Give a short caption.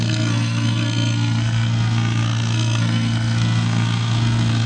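Tractor engines idling steadily in a staging line, a constant low drone with no revving.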